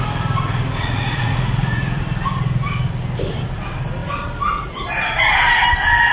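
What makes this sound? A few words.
rooster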